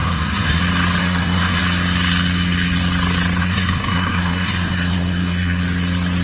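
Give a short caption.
Small light helicopter flying in and coming to a hover close by.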